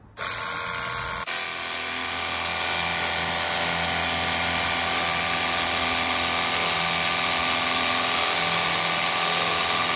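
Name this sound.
pressure washer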